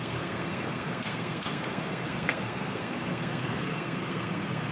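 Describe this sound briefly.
Four-ball wear tester: steady lab hum with a few metallic clicks as the clamped ball cup is set into the machine.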